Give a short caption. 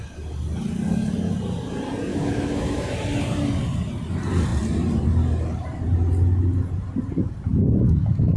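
Street traffic: a motor vehicle running and going by close to the microphone.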